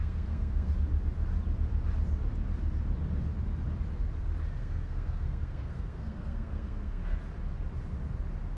islands tail, Mitte, Berlin, Germany - time map
... on the hull of the ship
Sonopoetic paths Berlin